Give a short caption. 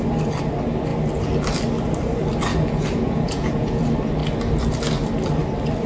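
Crispy fried black bass being picked apart by hand and chewed: scattered sharp crackles and crunches of the fried crust, over a low steady hum.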